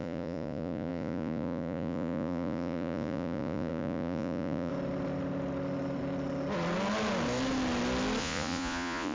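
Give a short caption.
Two Suzuki Hayabusa inline-four engines blipping the throttle.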